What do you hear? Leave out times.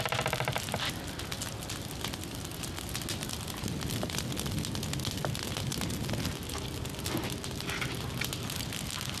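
Charcoal fire crackling and popping under roasting meat, with many sharp irregular pops over a faint hiss.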